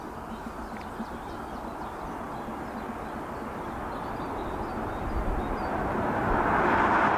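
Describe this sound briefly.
BR Standard Class 9F steam locomotive, a 2-10-0, passing with its train of coaches, heard from across open water.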